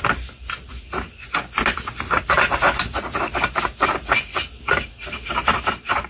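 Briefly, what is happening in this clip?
Bristle brush dabbing and scrubbing tannin rust converter onto bare metal meat grinder parts in a plastic tray: a run of quick scratchy strokes and light clicks.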